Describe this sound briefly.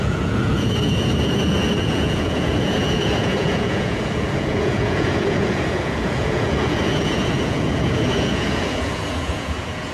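South Western Railway Class 450 Desiro electric multiple unit pulling out of the station close by: a steady rumble of wheels on rail under a slowly rising motor whine.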